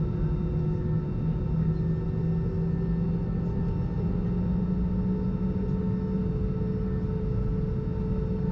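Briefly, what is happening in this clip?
Airbus A320 cabin noise during taxi, heard from a seat over the wing: the jet engines at low thrust give a steady rumble and hum.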